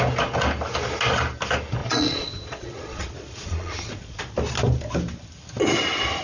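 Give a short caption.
Scattered clicks and knocks of hands working brass ball valves and handling the copper piping around a boiler's zone circulator pumps.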